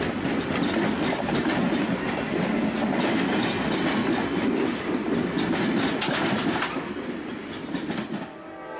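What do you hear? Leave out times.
Amtrak passenger train of bi-level Superliner cars passing close by: a steady rumble of the rolling cars with repeated clicks of wheels over rail joints.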